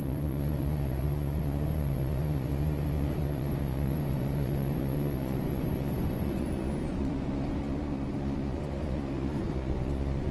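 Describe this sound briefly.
Steady low engine drone and road rumble inside the cab of a heavy vehicle cruising on a multi-lane highway.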